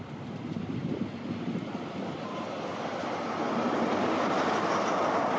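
Class 43 HST power car with an MTU diesel drawing into the platform and passing close by, its engine and wheel noise building to its loudest about four and a half seconds in, then easing slightly.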